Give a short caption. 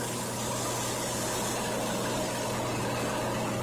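Steady drone of a Cirrus single-engine airplane's piston engine and propeller in flight, heard inside the cockpit cabin.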